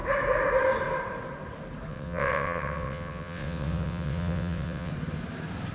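A dog giving three long, even-pitched barks a few seconds apart, with a low motor hum underneath in the middle.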